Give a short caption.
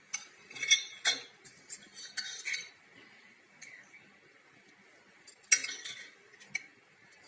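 Metal spoon clinking against a ceramic plate and a small pan while spooning tempering over dhokla.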